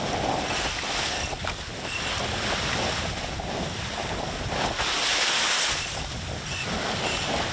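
Wind buffeting the microphone over the rush of water along the hull of a sailboat heeling in a breeze of about 15 to 17 knots, with a louder rush about five seconds in.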